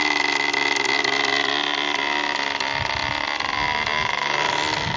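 Small model airplane engine running at high speed with a steady high-pitched whine. Its pitch drops a little near the end as the model is hand-launched and flies away.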